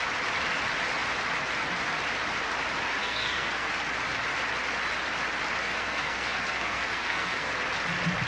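Studio audience applauding steadily, the applause swelling up in the first moment.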